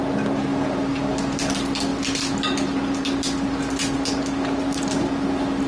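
Cooked snow crab and shrimp shells being cracked and peeled by hand: a scatter of sharp clicks and crackles, busiest in the middle few seconds, over a steady low hum.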